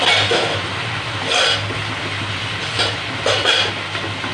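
Metal spoon and slotted spatula clinking and scraping against a steel bowl and a nonstick kadhai as curd is stirred into onion masala: a handful of separate sharp knocks over a low steady hum.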